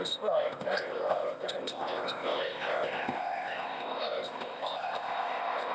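Basketball shoes squeaking sharply and repeatedly on a hardwood court as players cut and stop, with a basketball bouncing on the floor.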